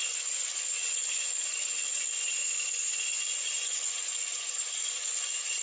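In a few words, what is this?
frying food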